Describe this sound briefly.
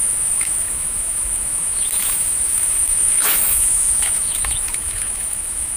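Steady high-pitched insect drone from the swamp grass.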